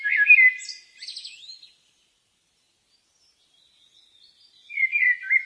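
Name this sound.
bird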